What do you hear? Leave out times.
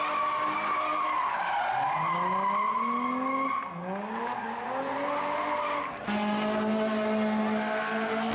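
BMW rally car doing donuts.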